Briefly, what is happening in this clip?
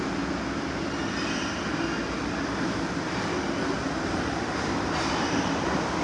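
New York City Subway train of R62A cars pulling out of the station past the platform, its wheels and motors making a steady rail rumble that grows a little louder as it gathers speed.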